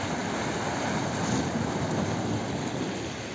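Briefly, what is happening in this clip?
Small waves of a calm sea washing against the boulders of a breakwater, in a steady, slowly swelling rush, with wind buffeting the microphone.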